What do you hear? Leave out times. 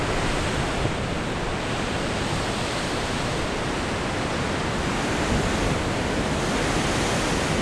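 Wind gusting on the microphone over the steady rush of ocean waves breaking on the rocks below the cliffs.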